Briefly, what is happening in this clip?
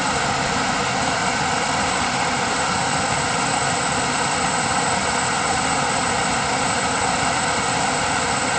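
Turbine engine of a large RC sport jet model running with a steady high whine over a roar.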